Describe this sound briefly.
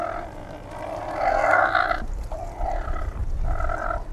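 Flightless cormorant (Galápagos cormorant) calling.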